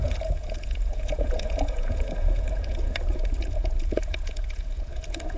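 Underwater sound picked up by a GoPro in its housing: a steady low rumble of moving water, with scattered faint clicks and a faint steady hum.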